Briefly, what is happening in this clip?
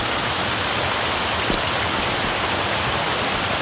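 Pecos River running over rocks: a steady rushing of shallow water that grows slightly louder, with a few faint knocks.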